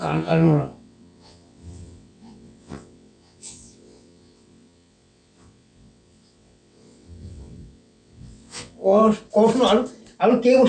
Speech > Solo speech
Classical Fatherhood Orthodox
This is how a father scolds his son
Peace, Scary